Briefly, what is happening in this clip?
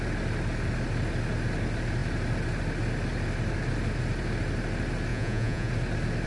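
Intercity bus diesel engine idling steadily.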